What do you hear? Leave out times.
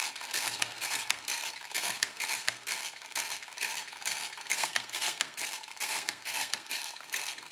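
Hamann Manus E mechanical calculator being cranked through an automatic division.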